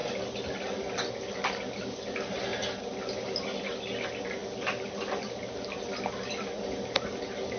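Electric pet drinking fountain running: a faint, steady low pump hum under water trickling and dripping, with a few small drips or clicks scattered through.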